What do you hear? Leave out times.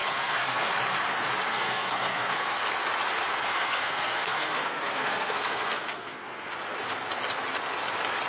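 Model train running on metal track: a steady rushing rumble of wheels and motor.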